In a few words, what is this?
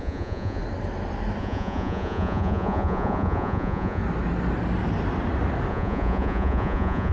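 traffic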